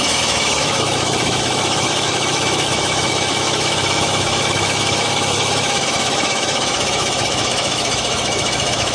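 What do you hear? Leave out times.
Dnepr MT9 sidecar motorcycle's flat-twin engine running on the road with wind rushing over the microphone.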